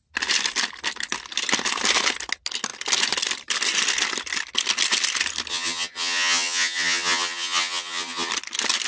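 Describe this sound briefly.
Plastic lipstick and lip gloss tubes and makeup compacts clattering against each other as a hand rummages through a crowded drawer: a dense run of small clicks and rustles with a few brief pauses.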